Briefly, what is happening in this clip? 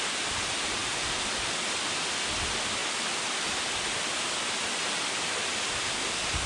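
Waterfall pouring into a rocky plunge pool: a steady rushing of falling water.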